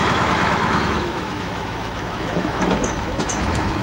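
Diesel engine of a parked ERF fire engine idling steadily close by, with a few light clicks about three seconds in.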